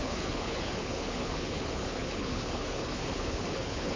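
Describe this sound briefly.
Hurricane-force wind blasting across the camera microphone: a loud, steady rushing roar.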